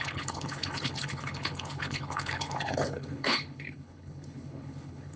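Cubed pumpkin simmering in sugar syrup in a stainless steel saucepan, with many small bubbling pops while a metal spoon stirs it. A single sharp metallic clink comes about three and a half seconds in, then the bubbling goes quieter. A low steady hum runs underneath.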